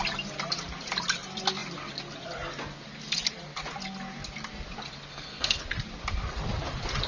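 Hands washing cut catfish pieces in a plastic basin of water: irregular splashing and dripping as the pieces are rubbed in the water and lifted out.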